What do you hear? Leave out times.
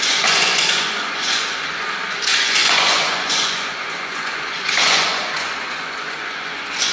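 Many small colourful balls rolling and swirling around the translucent plastic funnel bowls of a marble run and dropping through the centre holes into its tubes. The result is a continuous rolling rattle, dense with small clicks.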